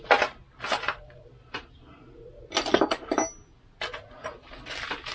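Small metal parts and hand tools clinking on a workbench: a handful of sharp separate clicks, with a short cluster about three seconds in that leaves a brief metallic ring.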